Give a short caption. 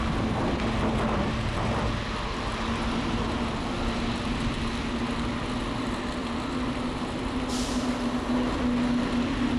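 Road and wind noise while riding a bicycle beside a road, with passing motor traffic.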